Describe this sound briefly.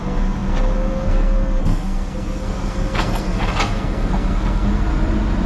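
Large mobile crane's diesel engine running.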